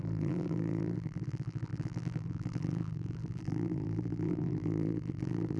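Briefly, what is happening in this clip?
Small four-stroke single-cylinder motorcycle engine (a Honda Win trail bike fitted with a Yamaha Jupiter engine) running continuously under varying throttle, its revs wavering up and down, with some rattling.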